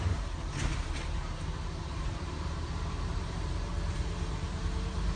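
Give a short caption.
Scania N230UD double-decker bus's five-cylinder diesel engine and transmission running under way.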